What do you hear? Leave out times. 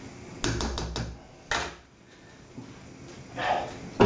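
Light kitchen clatter from an enamel pot and a spoon being handled.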